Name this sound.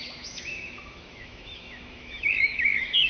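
spoon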